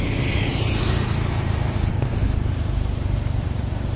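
Steady vehicle engine and road rumble with rushing air, heard from on board a moving vehicle.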